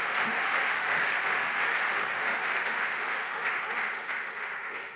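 Audience applauding in a conference hall at the end of a talk, steady and fading near the end.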